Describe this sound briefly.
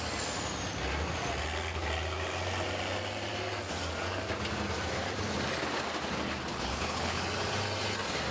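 Several school bus engines revving and running hard in a demolition derby, their pitch rising and falling, with occasional crunching metal impacts as the buses ram one another.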